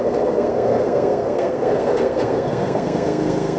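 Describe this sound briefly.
Steady engine rumble on a car ferry's deck as it comes alongside.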